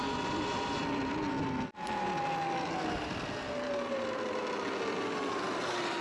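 Electric motor whine of a Surron Light Bee X electric dirt bike under way, over wind and tyre noise. The whine slides steadily lower in pitch as the bike slows, then begins to rise again near the end as it picks up speed. The sound cuts out for an instant about one and a half seconds in.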